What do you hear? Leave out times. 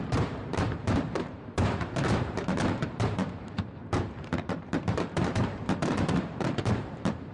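Starmine fireworks barrage.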